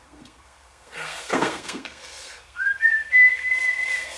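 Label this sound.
whistling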